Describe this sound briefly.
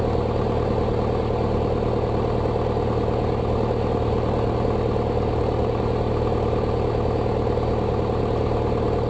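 Beechcraft Sundowner's four-cylinder Lycoming piston engine and propeller running steadily at low power while the aircraft taxis, an even drone heard from the cockpit.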